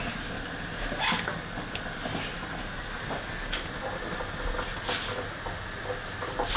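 Steel pan and colander handled at a kitchen sink after draining broccoli: a few light knocks and clinks, about five in all, over a steady low hiss.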